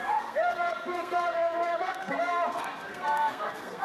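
Marchers' voices chanting protest slogans, a repeated rhythmic chant with drawn-out syllables.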